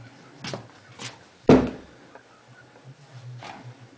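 A few short knocks and bumps, the loudest a sharp thump a little before halfway through that dies away quickly.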